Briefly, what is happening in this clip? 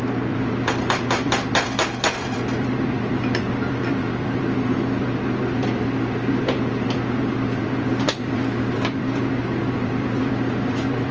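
Steady mechanical hum from a running kitchen appliance.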